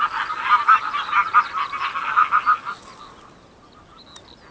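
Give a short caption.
A flock of geese honking, many short calls overlapping, which the hunter takes for bean geese.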